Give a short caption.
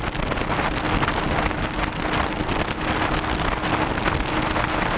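Heavy wind rush over the microphone of a Triumph Street Triple cruising at steady road speed, with the three-cylinder engine's steady hum underneath.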